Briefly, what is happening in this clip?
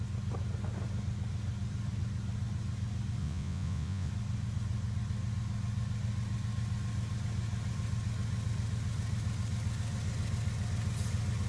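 CSX diesel locomotives pulling a ballast train, their engines running with a steady low rumble that grows slightly louder as they approach.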